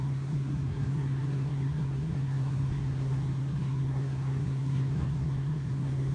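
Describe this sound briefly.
Tow boat's engine running steadily at towing speed, a constant low drone that neither rises nor falls.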